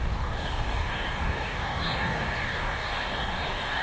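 Low rumble of a heritage train running past, easing off over the first second and then holding steady.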